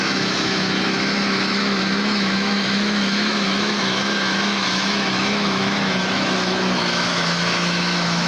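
Turbocharged diesel engine of a Pro Stock pulling tractor running flat out under load as it pulls the sled. It is a steady, loud drone whose pitch dips slightly about seven seconds in.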